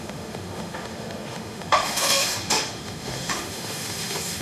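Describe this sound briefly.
Metal ladle and fork scraping and clinking against a plate and a stainless steel bowl as spaghetti is twirled into a nest and plated.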